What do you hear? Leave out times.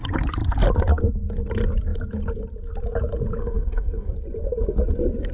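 Water splashing and sloshing, with a low rumble and a steady hum underneath and a few louder splashes along the way.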